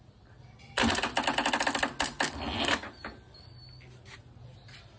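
Electric starter (self-starter) of an old stationary diesel engine being energised from the battery cables: a loud, rapid clicking chatter for about two seconds, followed by a low steady hum.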